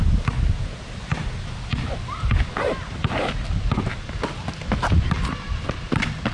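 A basketball being dribbled on a hard court: a run of sharp bounces, one about every half second, coming quicker in the last second and a half, with a heavier thud right at the start.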